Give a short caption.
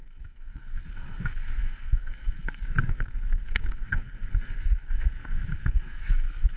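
Mountain bike ridden fast over a rough dirt singletrack: constant rattling and knocking from the bike over bumps and roots.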